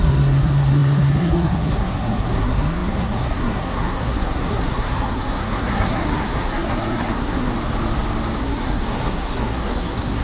Utena, Lithuania, inside abandoned hangar
space inside abandoned hangar. constant drone is from the near factory